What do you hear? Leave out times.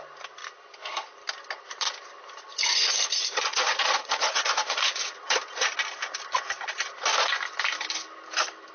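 Food-plating handling sounds: a ceramic plate, chopsticks and a plastic container clicking, tapping and rubbing as grilled eggplant is dished up and topped with chopped green onion. The clicks and scrapes come irregularly, in louder clusters.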